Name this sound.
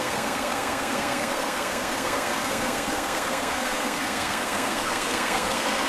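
stream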